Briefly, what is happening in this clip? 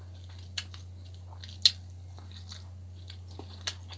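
Close-miked chewing of flaky baked salmon, with scattered sharp clicks and smacks, over a steady low hum.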